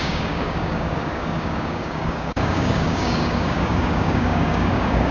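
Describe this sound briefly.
Diesel switcher locomotive engine running steadily as it moves a cut of tank cars.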